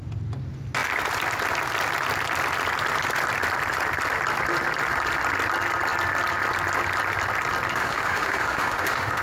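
Crowd applauding. The applause breaks out suddenly about half a second in and carries on steadily.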